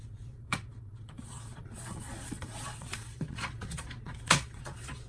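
Paper Studio sliding-blade paper trimmer cutting laminated cards: a scraping rasp as the cutting head is pushed along its rail through the laminate, with a sharp click about a second in and a louder one near the end.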